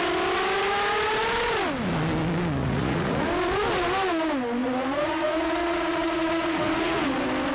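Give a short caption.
Electric motors and propellers of a small radio-controlled FPV model aircraft, heard from its onboard camera.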